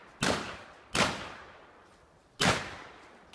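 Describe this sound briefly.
Shotgun fire during a practical shooting stage.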